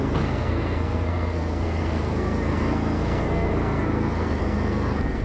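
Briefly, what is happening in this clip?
ATV engine running steadily at an even, light throttle while riding.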